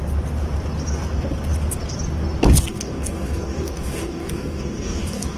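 A steady low rumble, with one loud knock about two and a half seconds in.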